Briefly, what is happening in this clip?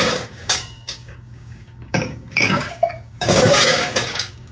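Ice cubes scooped with a metal scoop from a stainless steel ice bucket and dropped into a glass cocktail shaker, clinking and clattering in about six separate scoops.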